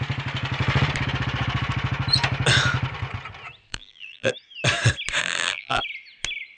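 Royal Enfield single-cylinder motorcycle engine idling with a rapid, even beat, switched off about three and a half seconds in. Birds chirp and a few sharp clicks follow.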